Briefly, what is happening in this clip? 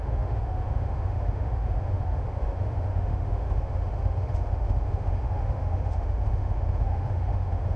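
Heavy wind noise buffeting the microphone of a moving motorcycle, with the steady running of a Honda CBF600's inline-four engine and road noise underneath.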